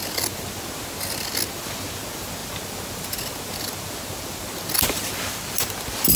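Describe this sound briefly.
Small embroidery scissors snipping through thin cotton fabric in a few faint, soft cuts.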